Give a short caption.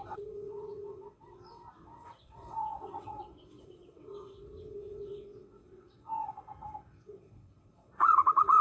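Zebra dove (perkutut) singing: repeated low coos with short higher notes between them.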